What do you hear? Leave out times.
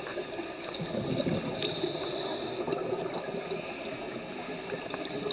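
Scuba diver breathing through a regulator underwater.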